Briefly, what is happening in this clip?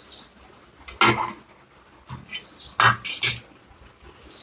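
Metal spoon scraping and tapping a small steel bowl as masala paste is emptied out of it.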